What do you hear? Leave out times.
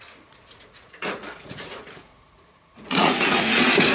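Lithonia sheet-metal shop light fixture and its cardboard box being handled: two long stretches of scraping and rustling with sharp knocks.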